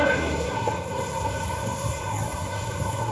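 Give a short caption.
Distant horn of an approaching WDP4D diesel locomotive.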